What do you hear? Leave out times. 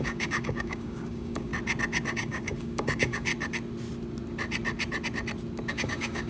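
A large metal coin scratching the coating off a paper scratch-off lottery ticket: quick back-and-forth strokes in three runs with brief pauses between them.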